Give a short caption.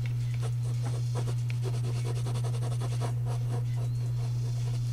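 Pencil scratching and rubbing on paper in short, irregular strokes as a sketch is drawn. A steady low hum runs underneath and is the loudest thing heard.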